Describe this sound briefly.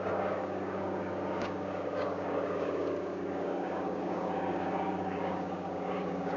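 Small engine running steadily at idle on a ramp-mounted kayak launcher.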